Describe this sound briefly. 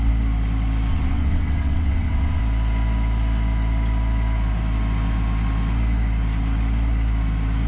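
Kubota LX2610 compact tractor's three-cylinder diesel engine running steadily.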